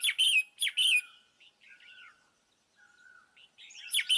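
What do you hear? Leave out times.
Red-whiskered bulbul calling.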